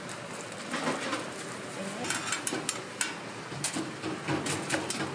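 Work at a fried-chicken stall: a steady hiss, with sharp metal clicks and clinks of utensils coming quickly from about two and a half seconds in, and voices in the background.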